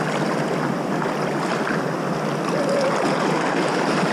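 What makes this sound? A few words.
sea waves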